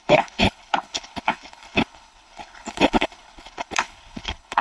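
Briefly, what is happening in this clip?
Wood being chopped with a hand-swung blade.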